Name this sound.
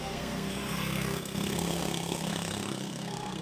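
vehicle engine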